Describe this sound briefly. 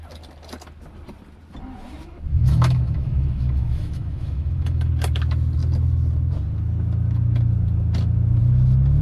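Car engine heard from inside the car.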